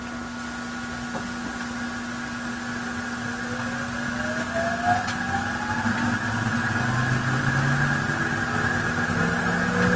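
JR East E353 series electric train pulling away from a stop, heard from inside a motor car. Under a steady electrical hum, the IGBT-VVVF inverter and traction motors begin whining about three and a half seconds in, in several tones that climb steadily in pitch as the train gains speed.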